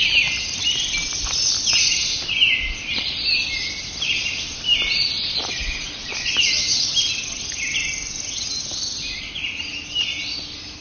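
Birds chirping: a long series of short, falling chirps over a faint background hiss.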